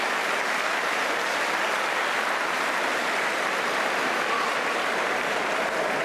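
Crowd applauding steadily, a dense, even clapping that does not let up.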